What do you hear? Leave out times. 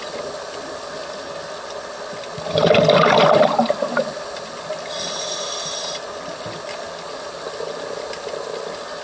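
Scuba diver's regulator heard underwater.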